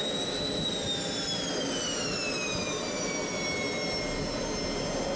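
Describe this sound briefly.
Fighter jet engine heard from the aircraft, a steady roar with a high turbine whine.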